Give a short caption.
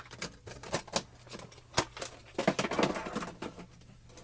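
Small clicks and taps of ink pads and stamp gear being picked up and set down on a craft table.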